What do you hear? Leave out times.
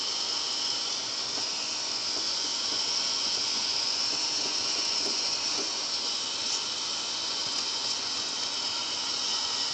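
Shop vac running steadily with a high whine as it sucks soot out of a pellet stove.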